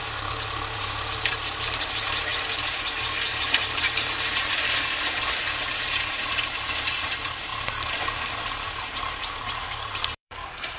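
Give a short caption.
Tractor pulling a disc harrow through dry, weedy soil: a continuous crackling, scraping noise from the discs cutting the dirt and stubble, over a low, steady engine drone.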